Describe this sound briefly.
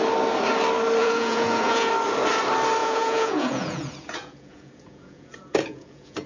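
Stick blender running steadily in a crock of liquid soap batter, mixing it toward trace.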